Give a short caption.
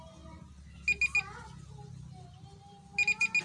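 GP-Pointer pinpointer metal detector beeping with a fast, high-pitched pulsed alarm as a coin is moved to its tip, the sign that it is detecting the metal.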